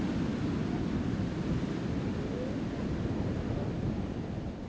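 Ocean surf breaking, a steady low rumbling wash with wind, starting to fade out near the end.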